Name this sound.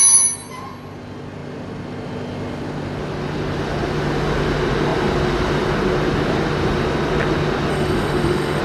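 train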